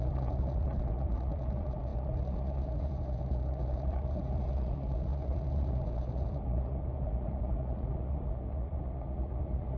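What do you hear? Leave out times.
Motorcycle riding along a road: its engine running steadily under heavy wind rush on the microphone.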